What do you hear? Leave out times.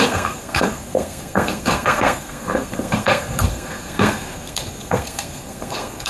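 A spaniel sniffing in short, irregular snuffles at the gap under a cupboard, nosing for a biscuit lost underneath.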